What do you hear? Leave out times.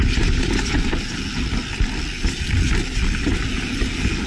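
Mountain bike riding down a rough, technical trail: steady wind and tyre rumble on the ride-along camera's microphone, with the bike clattering over bumps and rocks again and again.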